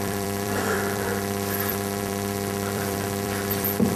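Steady electrical mains hum: a low buzz with a ladder of evenly spaced overtones above it, unchanging throughout.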